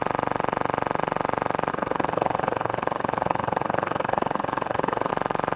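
Action Army AAP-01 gas blowback airsoft pistol firing full auto on a regulated air hose: an unbroken, very rapid stream of shots, the slide cycling with each one.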